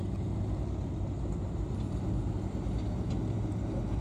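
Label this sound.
heavy machinery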